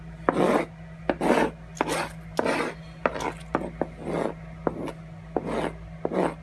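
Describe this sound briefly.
Kitchen knife cutting a tomato on a cutting board.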